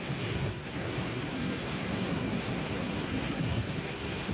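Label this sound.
wind in trees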